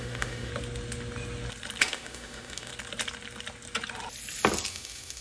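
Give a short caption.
Food frying in a pan on the stove, a steady sizzle.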